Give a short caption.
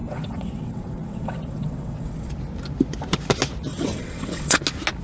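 Low steady hum inside a car.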